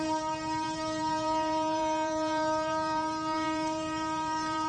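Train horn held as one long, steady, unbroken tone over the low rumble of a passing train.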